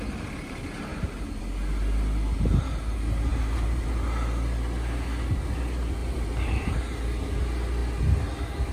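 Jeep Wrangler Rubicon's engine running under load as it crawls up a steep rock cleft, a steady low drone that grows louder about one and a half seconds in. A few short low thumps come through it.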